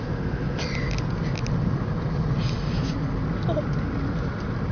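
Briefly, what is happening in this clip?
Steady road and engine noise of a moving car, heard from inside the cabin as an even low rumble.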